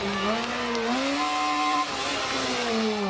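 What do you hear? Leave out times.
Rally car engine revving hard, its pitch climbing and falling as the driver accelerates and lifts.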